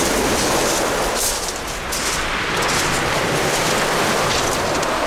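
Sea surf washing up a flint-pebble beach: a steady, loud rush of waves.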